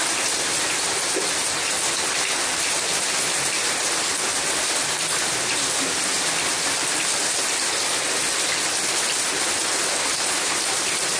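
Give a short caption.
Steady rain falling on leafy foliage.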